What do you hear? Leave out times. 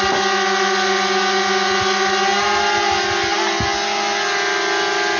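DJI Mavic Mini quadcopter's propellers whining steadily in flight, several pitches at once that shift slightly as it manoeuvres, with scattered low thuds.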